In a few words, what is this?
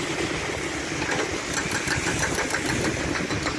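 hydraulic breaker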